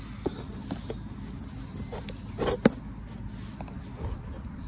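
Handling of a wooden insect-jelly stand being set into a plastic insect case on loose substrate: a few light clicks and knocks, the loudest just under three seconds in, over a faint steady background.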